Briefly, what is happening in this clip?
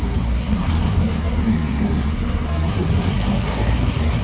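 Scania OmniCity double-decker bus heard from inside the passenger saloon: a deep engine rumble with an engine note that rises and falls several times as the bus speeds up and eases off.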